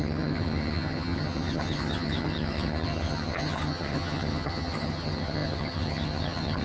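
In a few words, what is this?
footsteps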